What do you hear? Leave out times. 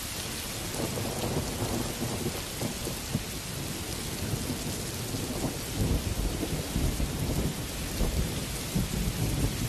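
Steady heavy rain hissing.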